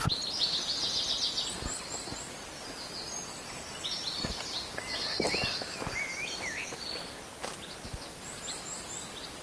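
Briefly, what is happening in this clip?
Forest birds chirping, with short high calls in quick runs of three or four notes, over light outdoor background noise.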